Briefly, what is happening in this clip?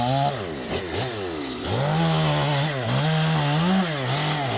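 Two-stroke chainsaw cutting into a western red cedar log. The engine is held at high revs through long steady cuts, with brief drops off the throttle a few times.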